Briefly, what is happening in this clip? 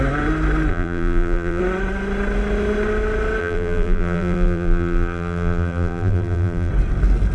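Racing kart engine heard onboard, rising and falling in pitch as it revs up along the straights and drops back for corners.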